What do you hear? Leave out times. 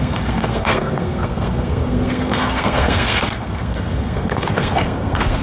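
Pages of a picture book being handled and turned: scattered paper rustles and light clicks.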